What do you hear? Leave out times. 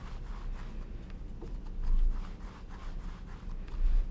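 Hands rolling a lump of taro and glutinous-rice dough back and forth on a wooden board: soft rubbing and scuffing of palms on dough and wood.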